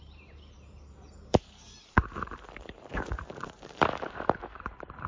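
A low rumble with two sharp, loud cracks about a second and a half and two seconds in, followed by a quick, irregular run of smaller knocks and taps.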